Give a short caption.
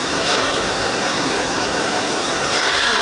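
Paper banknotes rustling in the hands.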